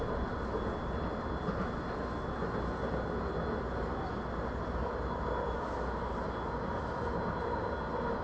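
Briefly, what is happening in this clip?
Kuala Lumpur LRT train running, heard from inside the carriage: a steady low rumble of wheels on track.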